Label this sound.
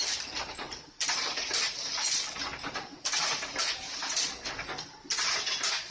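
wire mesh machine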